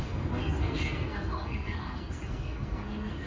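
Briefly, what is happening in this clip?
Steady low rumble of a Seoul Metro Line 3 subway car running on the track, heard inside the cabin, with scattered short higher-pitched rattles and squeaks. Voices are heard over it.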